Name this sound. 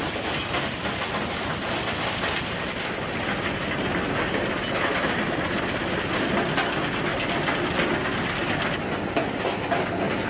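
shredder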